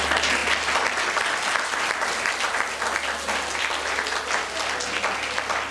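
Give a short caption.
An audience applauding, with one pair of hands clapping close by.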